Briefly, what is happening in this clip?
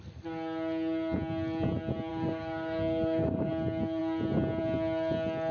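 The ship's horn of the ferry Nisos Rodos gives one long, steady blast.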